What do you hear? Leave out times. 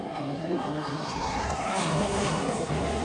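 Sound from a museum's projected audiovisual war display.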